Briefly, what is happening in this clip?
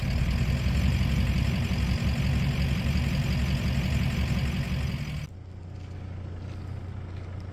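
Four-wheel-drive vehicle engines running steadily at low revs.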